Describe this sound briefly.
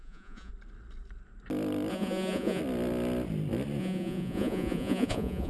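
Dirt bike engine and a voice in short cut-together clips.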